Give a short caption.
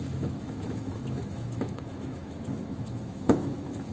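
Phillips screwdriver working screws out of a washing machine's rear access cover.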